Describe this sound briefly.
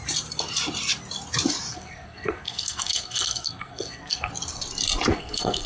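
A car door being opened and people climbing out: irregular clicks, rustling of clothes and backpacks, and steps.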